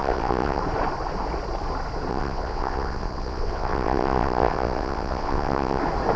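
Water splashing and sloshing as an African elephant wades through shallow floodplain water, over a steady low rumble.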